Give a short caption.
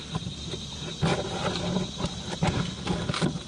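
Handling noise from unpacking a cardboard box of parts: scattered knocks and rustling over a low hum.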